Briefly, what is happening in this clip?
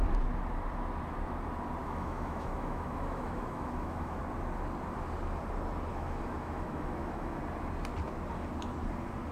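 Steady low running rumble inside a Disney Skyliner gondola cabin travelling along its cable.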